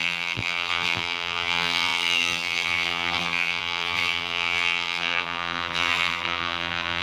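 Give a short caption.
Corded electric angle grinder biting into a rusty steel frame, a steady high grinding noise with sparks flying.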